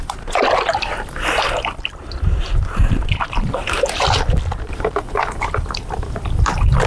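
Shallow water splashing and sloshing in irregular bursts as a person wades through it and reaches into it by hand, with a few dull low thumps in the second half.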